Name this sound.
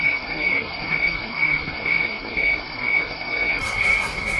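cricket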